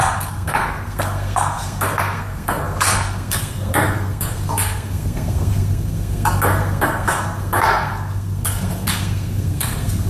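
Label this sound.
table tennis ball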